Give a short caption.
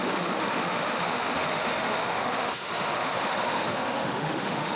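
Diesel engine of a 2014 Volvo VNM day cab tractor running.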